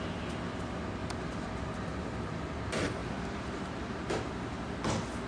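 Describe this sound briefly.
Dull knocks of bodies and bare feet bumping against a wooden floor and wooden cupboard doors: five scattered knocks.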